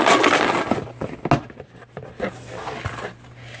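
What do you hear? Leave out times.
Paper raffle slips rattling and sliding inside a clear plastic tote as it is shaken, with clicks of the plastic.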